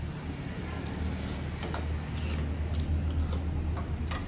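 Spoons and forks clicking and scraping against ceramic bowls and plates during eating, a few sharp clinks a second apart, over a steady low hum.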